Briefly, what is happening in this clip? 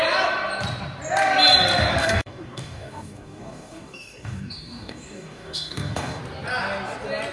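Volleyball rally in a reverberant gymnasium: sharp smacks of the ball being served, set and hit, echoing off the walls, mixed with players' calls and spectators' shouts.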